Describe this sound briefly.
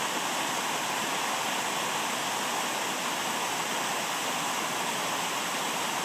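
Mountain stream rushing steadily over rocks.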